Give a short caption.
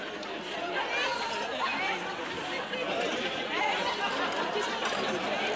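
Many voices chattering at once, an unbroken babble with no single clear speaker.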